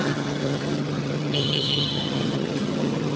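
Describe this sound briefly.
Steady motor-like hum running throughout, with short high-pitched chirps a few times.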